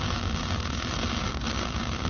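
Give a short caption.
Wire-feed welder arc crackling steadily while a bead is run around a steel exhaust pipe joint at a braided flex pipe.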